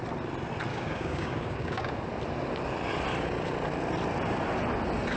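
Street traffic dominated by motorbike engines passing on the road, growing louder about three seconds in, with a few short clicks over it.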